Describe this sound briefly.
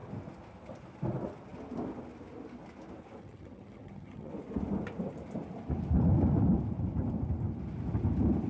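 A thunderstorm.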